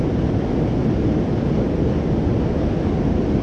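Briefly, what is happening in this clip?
Steady rushing of a fast-flowing river over rocks and rapids, mixed with wind on the microphone, unbroken and even throughout.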